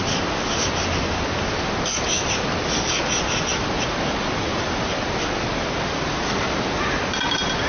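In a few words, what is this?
sugar rubbing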